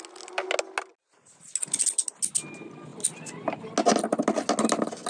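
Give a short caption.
Pliers clicking and scraping against rusty steel parts of an old dart rifle.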